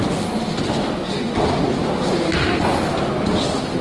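Judoka going down onto the tatami mat: a sharp thud about two and a half seconds in, followed by a smaller knock, over the murmur of voices in a large hall.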